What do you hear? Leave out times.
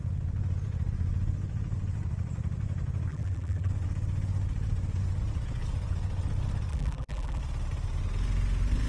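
BMW F 850 GS Adventure's parallel-twin engine running as the motorcycle is ridden along a rough gravel track, with wind on the helmet microphone. The engine sound stays low and steady.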